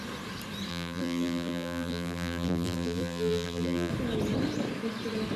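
Pigeons or doves cooing in repeated low phrases, with small birds chirping thinly over them and a single sharp knock about halfway through.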